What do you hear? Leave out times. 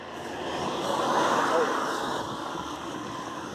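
A car passing by on the road.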